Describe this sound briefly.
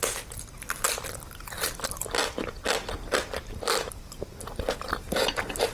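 Close-miked chewing of a stir-fried dish and kimchi. Clusters of wet crunches and mouth clicks come bite after bite, with short pauses between them.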